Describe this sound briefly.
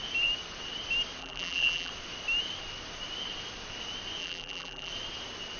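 Tropical forest ambience: a steady, high insect drone over an even hiss.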